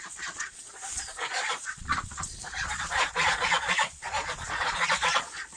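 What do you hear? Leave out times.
Domestic geese honking again and again, with ducks and chickens calling among them.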